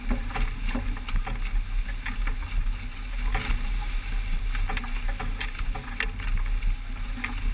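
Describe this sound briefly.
Strong wind buffeting the microphone with a heavy, steady rumble, over the rush of water along the hull of a sailing yacht running fast in rough sea. Scattered sharp clicks and knocks sound throughout.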